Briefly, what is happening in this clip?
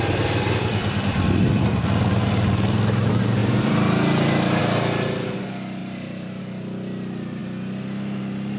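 ATV (quad bike) engine running and revving up and down as it is ridden over rough ground.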